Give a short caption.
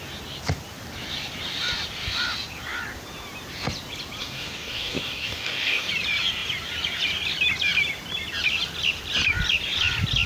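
Birds chirping and twittering in a busy chorus. A few sharp clicks or knocks cut through it.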